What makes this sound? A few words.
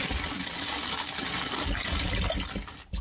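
kitchen knife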